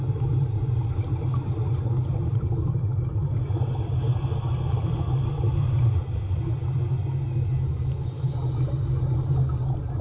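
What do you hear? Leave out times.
Steady, muffled low rumble of water heard with the microphone underwater, with fainter watery swishes coming and going above it.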